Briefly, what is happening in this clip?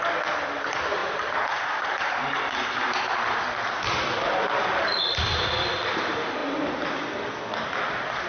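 Table tennis balls clicking off tables and bats in irregular rallies, from the match in front and from several other tables in play, with indistinct voices underneath.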